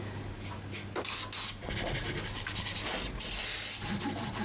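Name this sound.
hose scrubbing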